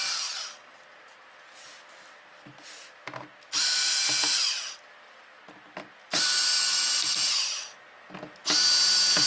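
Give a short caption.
Cordless electric screwdriver backing out the bottom-case screws of a laptop.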